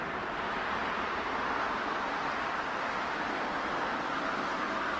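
Boeing 777 freighter's twin GE90 turbofan engines at takeoff thrust during its takeoff roll: a steady rush of jet noise with a faint whine running through it.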